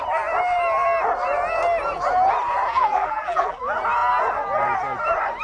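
Many sled dogs barking at once in a continuous, overlapping din.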